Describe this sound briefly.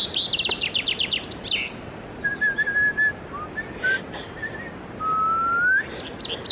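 A songbird singing rapid, high trilled phrases again and again, with a man whistling short, lower notes back to it in the gaps, one of them a rising whistle.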